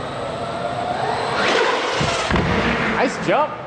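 RC monster truck motor whining and rising in pitch as the truck speeds up, then a sharp thump about two and a half seconds in as the truck hits something.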